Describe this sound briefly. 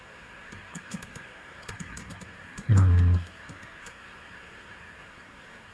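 Scattered computer mouse and keyboard clicks, some single and some in quick runs, over a faint steady whine.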